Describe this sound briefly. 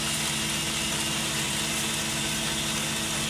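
Grout mixing plant under a cement silo running steadily.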